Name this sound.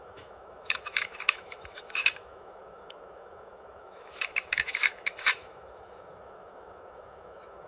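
toy train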